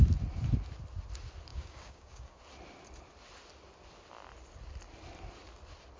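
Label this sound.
microphone noise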